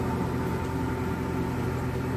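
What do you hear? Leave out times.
Steady low hum with a faint hiss, holding one even level and pitch throughout.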